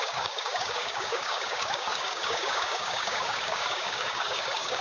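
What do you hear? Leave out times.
Spring snowmelt stream running fast and shallow over flooded forest ground, a steady babbling and splashing of water.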